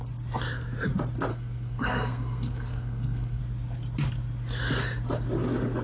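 A few light clicks and taps from small die-cast metal toy cars being handled and set down on a tabletop, with a faint scraping stretch in the middle, over a steady low electrical hum.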